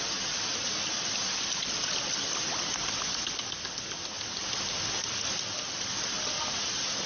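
Steady rushing water noise, like rain, with a run of sharp clicks and taps from about one and a half to four and a half seconds in.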